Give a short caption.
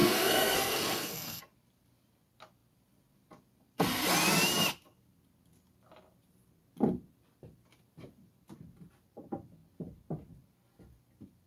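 A handheld power drill-driver runs in short bursts, backing the screws out of wooden deck boards.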